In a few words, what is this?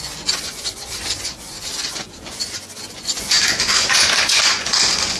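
spray can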